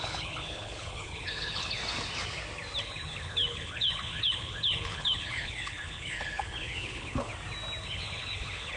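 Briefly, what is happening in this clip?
Wild turkey gobbling in spring woods, with other birds singing around it: two runs of four or five quick falling whistles stand out as the loudest calls.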